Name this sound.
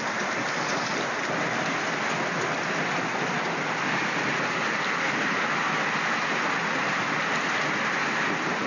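hailstorm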